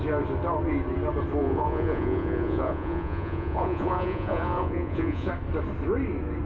Silverstone Circuit, Towcester, UK - british motorcycle grand prix 2019 ... moto grand prix ... q1 ...
british motor cycle grand prix 2019 ... moto grand prix qualifying one ... and commentary ... copse corner ... lavalier mics clipped to sandwich box ...
24 August 2019, ~14:00